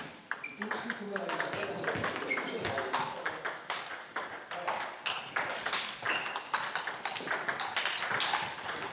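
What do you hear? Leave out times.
Table tennis balls clicking off rackets and the table in quick, irregular rallies. Clicks from more than one table overlap.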